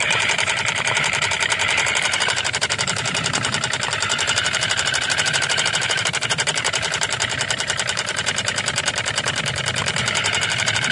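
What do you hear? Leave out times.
Miniature diesel-style engine on a model hand tractor running steadily, with a fast, even ticking beat.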